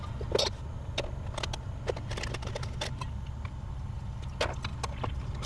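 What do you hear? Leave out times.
Scattered metallic clinks and knocks of stainless camping coffee gear being handled and set down on a wooden tabletop: a collapsible wire-spiral pour-over dripper and a gooseneck kettle.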